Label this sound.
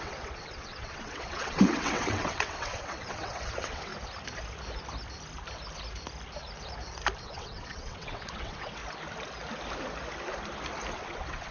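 waves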